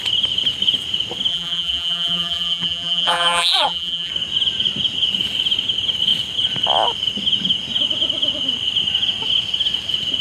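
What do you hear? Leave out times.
A frog caught in a snake's jaws gives short, loud distress cries.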